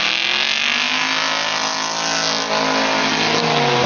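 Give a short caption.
A third-generation Chevrolet Camaro and a turbocharged Mitsubishi Lancer Evolution launching side by side in a drag race, their engines rising in pitch under full acceleration.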